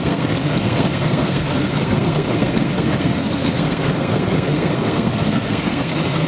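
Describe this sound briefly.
Passenger coaches of a train passing close by, with a steady rumble and rush of wheels on the rails.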